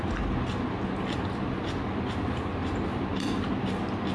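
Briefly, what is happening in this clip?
Eating sounds: a mouthful of rice and stir-fried sweet potato leaves being chewed, with a few light clicks of a metal spoon against the dishes.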